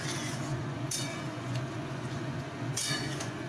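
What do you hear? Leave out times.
Metal spatula scraping and clinking against a wok as a thick egg curry is stirred. There are about half a dozen sharp, ringing clinks over a steady low hum.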